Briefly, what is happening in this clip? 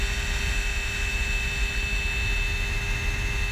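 Phantom X1 ultralight's engine and propeller running steadily in cruise flight.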